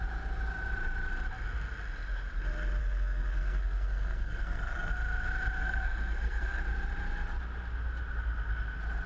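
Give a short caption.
Go-kart engine running at speed, heard from the driver's seat, its pitch rising along the straights and falling back into the corners, over a heavy low rumble of wind on the microphone.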